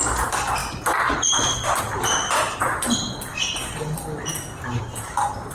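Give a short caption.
Table tennis rallies: the plastic ball clicks back and forth off the paddles and the table in quick runs of strokes, with short pauses between points. Voices are heard in the hall between strokes.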